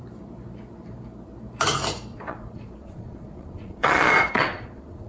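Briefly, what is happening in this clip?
Small glass prep bowls clinking against a glass mixing bowl as their contents are emptied in.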